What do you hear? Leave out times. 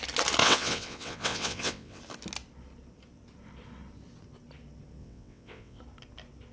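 Foil wrapper of a trading-card pack being torn open and crinkled by hand, in two spells.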